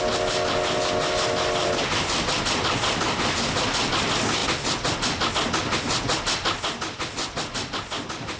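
Steam locomotive sounding its multi-note whistle for about two seconds while the exhaust chuffs in a fast, even beat. The beat runs on alone after the whistle stops and grows fainter in the second half.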